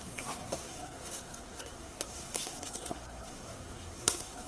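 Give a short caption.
A trading card being worked into clear plastic sleeves and a rigid top loader: soft plastic rustling and scraping, with a few light clicks.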